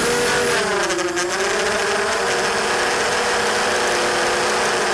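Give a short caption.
Brushless motors and 5-inch Gemfan 5040 props of a 250-class racing quadcopter, heard from its onboard camera: a loud, distorted whine whose pitch rises and falls with throttle.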